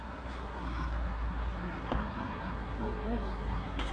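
Steady low rumble of outdoor background noise, with faint voice sounds a couple of seconds in.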